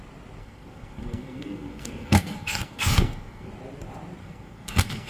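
Cordless Makita driver running in short bursts, backing out the housing screws of an impact wrench: three quick runs a little over one and a half seconds in, then three more near the end.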